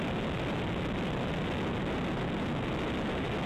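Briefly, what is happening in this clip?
Honda CBR 600 sport bike's inline-four engine running steadily at road speed, heard through an onboard camera with loud wind rush over the microphone.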